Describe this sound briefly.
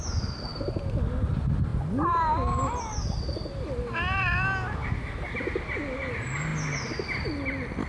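A cat yowling.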